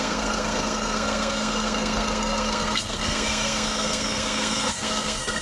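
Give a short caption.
High-speed dental drill (air-turbine handpiece) whining, its pitch dipping again and again as the bur cuts into the impacted wisdom tooth and surrounding bone.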